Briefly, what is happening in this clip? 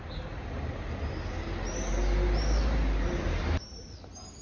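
Small birds chirping in short, repeated high calls over outdoor street ambience.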